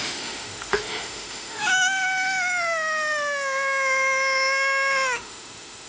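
A young grey tabby cat gives one long drawn-out meow of about three and a half seconds, its pitch sliding down a little and then holding steady before it stops abruptly. A brief click comes about half a second in.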